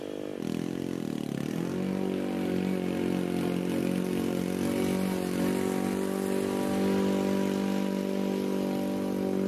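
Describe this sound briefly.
Honda walk-behind lawn mower's four-stroke engine running steadily under load as it cuts long grass.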